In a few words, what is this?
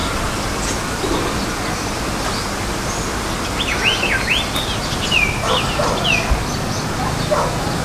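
bird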